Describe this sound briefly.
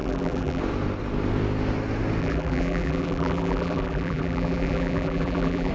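Motorcycle engine running on the road at a steady pace.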